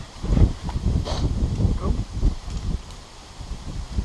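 Rustling and irregular dull thumps from a tree climber shifting against the trunk and his harness gear, close to the microphone.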